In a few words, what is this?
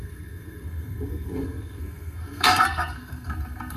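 saucepan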